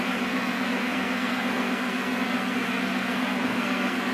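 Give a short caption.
Small LED pocket projector's cooling fan running: a steady hiss with a low hum underneath.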